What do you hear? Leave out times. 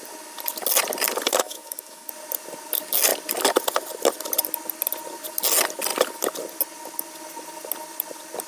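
Mallet striking a four-prong stitching chisel to punch stitching holes through leather.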